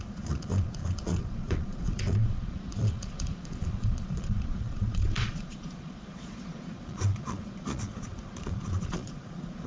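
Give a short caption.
Pen writing on lined notebook paper: irregular scratching strokes with small ticks as the tip lifts and touches down.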